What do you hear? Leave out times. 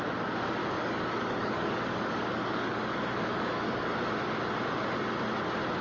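John Deere PowerTech 4.5-litre four-cylinder turbocharged diesel driving a 100 kW MTU Onsite Energy standby generator, running at constant speed while supplying load. A loud, even drone with a steady hum, no change in pitch or level.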